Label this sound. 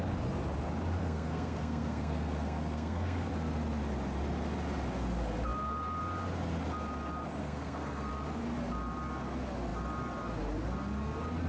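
wheel loader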